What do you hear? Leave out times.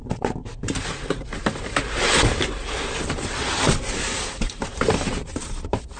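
Scissors cutting packing tape on a cardboard carton, and cardboard scraping and rustling as the product box is slid out, with scattered sharp knocks.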